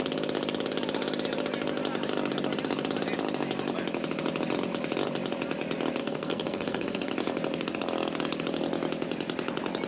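Radio-controlled model airplane engine running at high revs: a steady, fast, rattling buzz.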